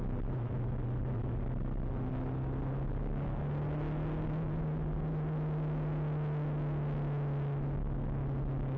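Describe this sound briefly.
Toyota Celica GT-Four ST185's turbocharged 3S-GTE four-cylinder engine running hard under load, heard loud from inside the stripped, caged cabin. Its note climbs.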